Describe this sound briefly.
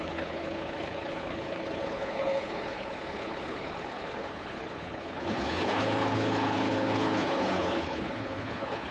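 Street traffic.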